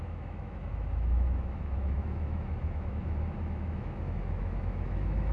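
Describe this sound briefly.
Running sound of a Hino Rainbow HR city bus heard inside the cabin: a low diesel engine drone with road noise. It swells and eases as the bus drives.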